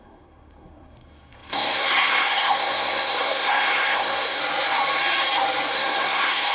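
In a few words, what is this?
carving knife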